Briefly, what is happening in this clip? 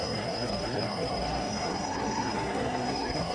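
Electric limited-express train arriving at a station platform and slowing: steady running rumble with a low hum, and a whine that falls in pitch as it brakes.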